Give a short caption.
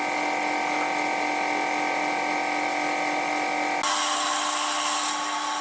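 Wood chisel splitting chips off a turned wooden sphere.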